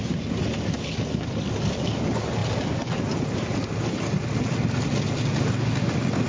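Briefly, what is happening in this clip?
Side-by-side utility vehicle driving over lake ice: a steady engine drone mixed with rumbling tyre noise and wind on the microphone.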